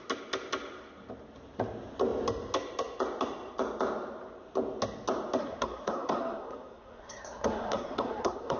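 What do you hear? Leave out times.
Electric drill's keyed chuck being tightened by hand around a wooden blank.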